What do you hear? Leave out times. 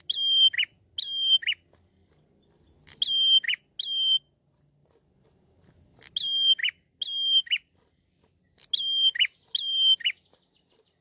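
A caged prenjak calling loudly and over and over: pairs of sharp whistled notes, each holding one pitch briefly before dropping sharply.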